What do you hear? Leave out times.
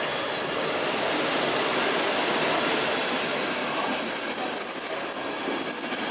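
Electric-hauled passenger train rolling slowly past along a platform.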